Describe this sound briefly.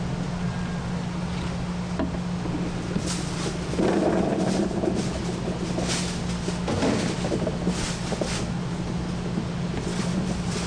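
Food-prep handling sounds over a steady machine hum: skewered hot dogs shifted in plastic trays and diced potato cubes tipped from a plastic cutting board into a plastic food bin, rattling and rustling in two louder stretches, with a few sharp clicks.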